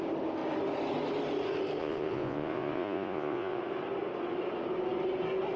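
A pack of short-track race trucks running laps together, their many engines blending into one steady, loud engine sound whose pitch drifts slightly up and down as they circulate.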